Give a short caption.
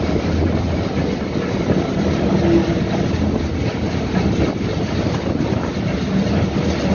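Fan blades spinning inside a sheet-metal housing, running with a steady rumble and low hum, with dust blowing through it.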